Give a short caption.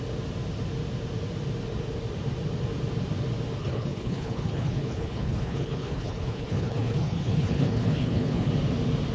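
Touchless car wash heard from inside the car.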